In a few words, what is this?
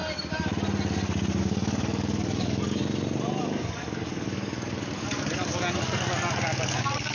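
vehicle engine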